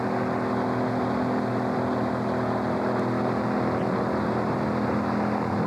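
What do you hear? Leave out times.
Stock car V8 engines running at speed in a steady, loud drone.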